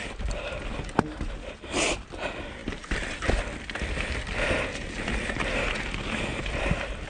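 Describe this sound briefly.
Mountain bike ridden down a rough dirt singletrack: a continuous rumble of tyres over dirt and roots.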